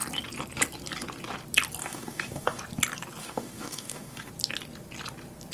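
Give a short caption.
Close-miked chewing of smoked pork belly, with many quick sharp mouth clicks and smacks.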